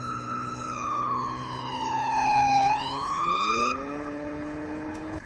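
Emergency vehicle siren wailing, its pitch gliding slowly down and then back up before it cuts off abruptly about two-thirds of the way in. A lower droning tone runs under it and stops suddenly near the end, leaving a faint traffic hiss.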